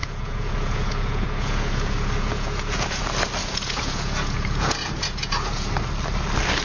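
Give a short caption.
Brush and branches crunching and snapping underfoot as someone scrambles down a brushy embankment, with a steady low engine hum underneath.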